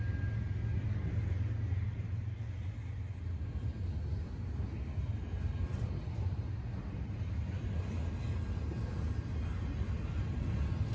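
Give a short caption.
Steady low road rumble of a moving car, heard from inside the cabin, with a few faint clicks.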